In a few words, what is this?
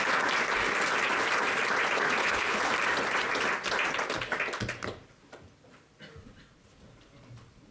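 applause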